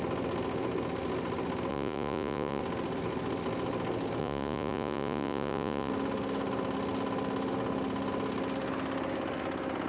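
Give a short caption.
Engine-driven hammer mill (bran grinder) running steadily while grinding peanut shells into fine powder.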